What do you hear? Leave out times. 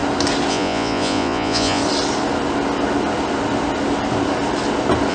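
A fork stirring soft, wet dumpling dough in a stainless-steel mixing bowl: quiet squishing with scattered clinks of metal on metal.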